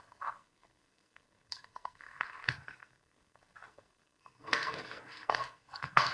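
Handling noise from amplifier circuit boards and their wires being moved about by hand on a workbench: irregular rustles, scrapes and light clicks, loudest in the last two seconds.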